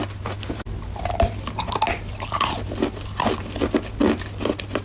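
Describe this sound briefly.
Biting and chewing a brown edible clay block with a creamy white paste filling: many sharp, irregular crunches all through, over a low steady hum.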